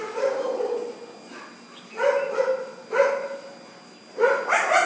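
A dog barking in short calls, about four times, with a quicker run of barks near the end.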